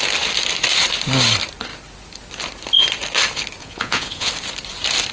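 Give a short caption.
Thin plastic courier mailer bag crinkling and tearing as it is slit with a utility knife and pulled open by hand, in irregular rustling bursts with a few sharp crackles.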